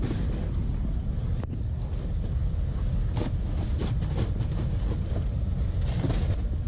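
Wind buffeting an outdoor microphone, a heavy, steady low rumble, with scattered short knocks and rustles over it.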